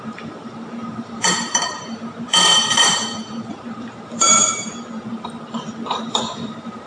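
Metal spoon and fork clinking against a ceramic bowl: about six sharp ringing clinks, the loudest a couple of seconds and about four and a half seconds in.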